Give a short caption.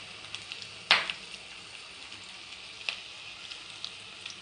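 Onion, green chillies, carrot, okra and curry leaves sizzling as they fry in oil in a pan, with a steady hiss. A steel spatula stirring them clinks and knocks against the pan now and then.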